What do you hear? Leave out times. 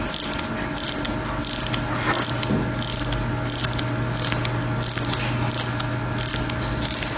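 Davis skeleton mechanical watch being hand-wound at the crown.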